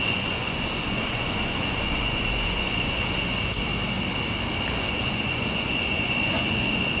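Steady chorus of night insects, crickets trilling on one constant high pitch, over an even background hiss. One short sharp click about three and a half seconds in.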